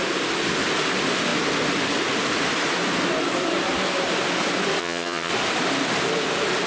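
Swimmers splashing through front crawl in lanes of an indoor pool, a steady wash of water noise.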